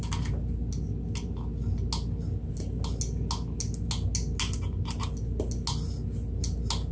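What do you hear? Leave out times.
Brush scrubbing old grease off the metal gears and cams inside a Kenmore 158.1336 sewing machine: irregular small clicks and scratches of bristles and handle on metal, over a steady low hum.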